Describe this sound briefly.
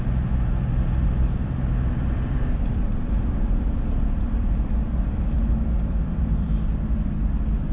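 Toyota Land Cruiser engine and road noise heard from inside the cab while driving at a steady speed.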